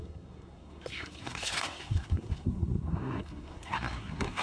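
A hooked fish splashes and thrashes at the water's surface as it is hauled up on a line against the boat's side, with a run of splashes and low thumps. A steady low engine hum runs underneath at first.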